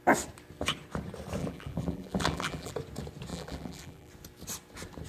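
Maltese puppies scampering and tussling on carpet: irregular soft scuffles and clicks.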